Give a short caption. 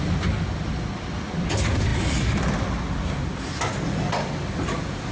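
Ecotrust-HX HXH330 high-speed injection moulding machine running its automatic cutlery cycle: a steady low machine drone with sharp mechanical clunks and short hisses of compressed air.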